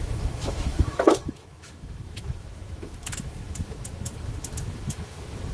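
Hand tools and metal parts clinking: a scattered run of short, light metallic clicks, with one stronger knock about a second in, over a low steady rumble.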